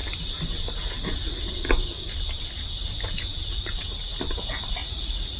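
Steady high-pitched chirring of night insects such as crickets, with a few faint clicks and taps from eating at the table, one a little louder about one and a half seconds in.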